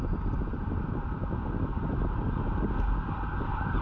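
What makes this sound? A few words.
siren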